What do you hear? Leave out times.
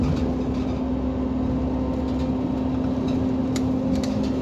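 Irisbus Citelis 18 articulated bus, with an Iveco Cursor 8 natural-gas engine and Voith D854.3 automatic gearbox, running under way.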